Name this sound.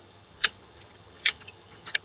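rifle action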